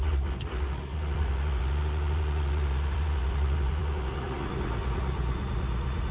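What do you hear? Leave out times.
A 5.9-litre 12-valve Cummins turbo diesel running in neutral while its exhaust brake is engaged and released with a hand-pulled cable.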